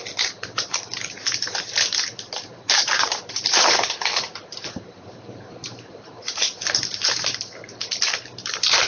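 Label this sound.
card packs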